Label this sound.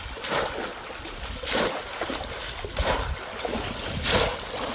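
water splashing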